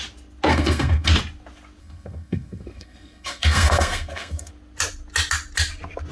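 Bosch GSH4 demolition hammer scraped and shifted on a workbench, then its trigger switch clicked several times in quick succession without the motor starting. The tool is dead, a fault the owner traces to its field winding rather than the switch.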